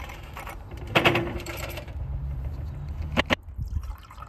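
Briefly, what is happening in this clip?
Lab glassware clinking and liquid being poured between flasks, with several sharp glassy clinks.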